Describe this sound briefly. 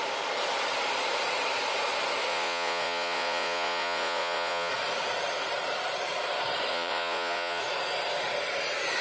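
Handheld hair dryer blowing steadily at close range, with a high whistle that comes and goes as the airstream shifts.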